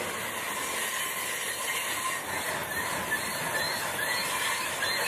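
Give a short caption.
HO scale intermodal freight cars carrying trailers rolling past on the track: a steady rolling noise with short wheel squeals now and then.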